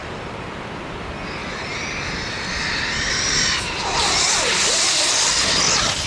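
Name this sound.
RC car motor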